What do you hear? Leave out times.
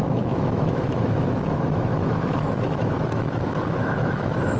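Steady road and engine noise of a car driving along an expressway, heard from inside the cabin.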